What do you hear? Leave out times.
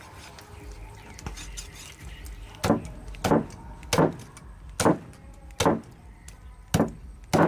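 Meat cleaver chopping a raw pork leg on a thick wooden chopping block.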